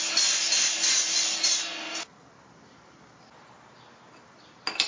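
DeWalt sliding compound miter saw running and cutting wood, the cutting noise pulsing about three times a second over a steady motor hum; it cuts off suddenly about two seconds in. After a quiet stretch comes a single sharp metallic clink near the end.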